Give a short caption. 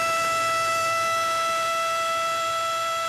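DNI3722 220 V mechanical rotary metal siren sounding one steady, continuous high tone.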